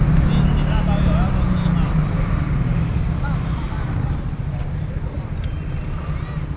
Tamsui District, New Taipei City - Sitting in front of the square
Sitting in front of the square, The distance protests, Many tourists, Footsteps, Traffic Sound
Please turn up the volume a little. Binaural recordings, Sony PCM D100+ Soundman OKM II
Danshui District, New Taipei City, Taiwan, 5 April 2014